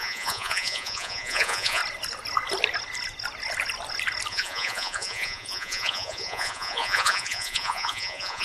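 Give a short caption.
River water trickling and babbling over stones, with a steady, fast-pulsing high trill of night insects running over it.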